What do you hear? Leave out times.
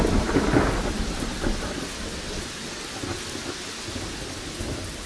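Thunderstorm: steady rain with rolling thunder rumbling in waves.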